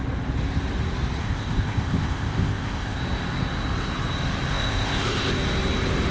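Steady low rumble of a passenger ferry's engines running at the dock, with a faint steady whine above it.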